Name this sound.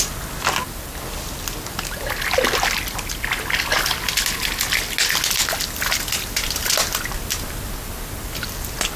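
footsteps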